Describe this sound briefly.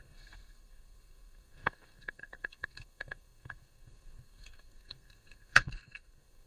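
Ice axe and climbing gear knocking and scraping on rock.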